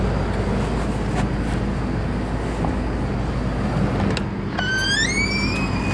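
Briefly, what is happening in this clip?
Lasko box fan running in a window: a steady rush of air over a low motor hum, with a thin steady high note above it and a few faint clicks.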